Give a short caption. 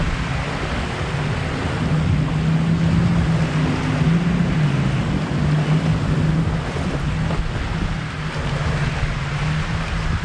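Wind buffeting the microphone over small waves lapping the shore.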